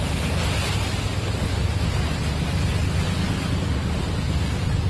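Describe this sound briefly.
A vehicle driving through floodwater over a road, its wheels throwing up spray.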